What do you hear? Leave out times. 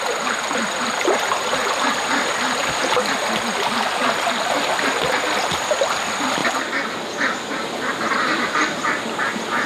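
Ducks quacking repeatedly.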